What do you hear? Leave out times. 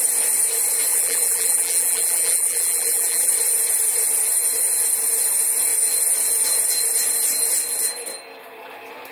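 Sieg SC4 lathe turning a cast-iron Stuart 10V flywheel at about 200 RPM, an aluminium-type carbide tip cutting the metal.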